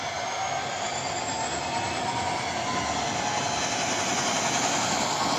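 A 00 gauge model diesel locomotive's DCC sound running, with a whine rising in pitch, growing steadily louder as the train comes toward the tunnel mouth.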